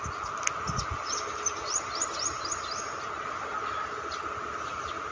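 Steady insect trill from the field, with a bird calling a quick run of about eight short falling notes about one and a half seconds in. A couple of soft low thumps come about half a second in.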